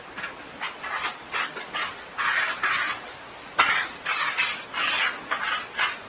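Hands rubbing and patting a floured dough roll on a silicone baking mat as it is rolled up and shaped: a run of short, faint rustles with a sharper tap about three and a half seconds in.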